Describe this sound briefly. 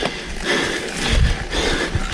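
Mountain bike ridden up a dry dirt climb: tyres crunching over loose ground, with irregular clicks and knocks from the chain and frame rattling, and gusts of wind buffeting the microphone.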